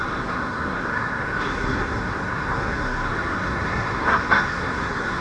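Steady road traffic hum with a short double horn toot about four seconds in.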